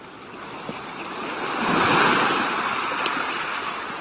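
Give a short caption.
Gentle sea waves washing up on a sandy beach.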